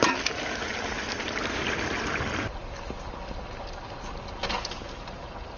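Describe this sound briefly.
Thick lobster masala simmering and bubbling in a steel pot over a wood fire, with sauce running off a ladle back into the pot and a few sharp clicks.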